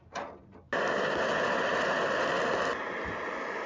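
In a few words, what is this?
frying pan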